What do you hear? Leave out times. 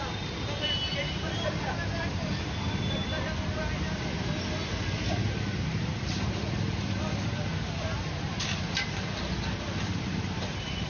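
Busy street ambience: a steady low traffic rumble under the indistinct chatter of a crowd, with a few light clicks or knocks.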